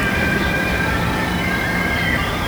草楠濕地, 桃米里, Puli Township - wetlands
in the wetlands, Bird sounds, Traffic Sound
Zoom H2n MS+XY
Nantou County, Taiwan, 27 March 2016